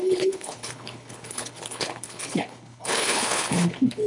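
A clear plastic bag crinkling and dry Spanish moss rustling as a handful is pulled from the bag, with a louder burst of crinkling and crunching about three seconds in.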